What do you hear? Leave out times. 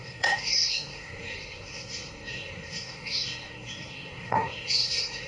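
A metal spoon stirring dry gram flour with chopped onion and spices in a glass bowl: soft scraping, with a few sharp clinks of the spoon against the glass.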